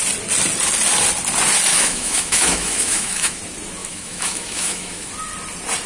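Plastic bag rustling and crinkling as tandoor naan is lifted and put back on it, with one sharp click about two seconds in; the handling turns quieter after that.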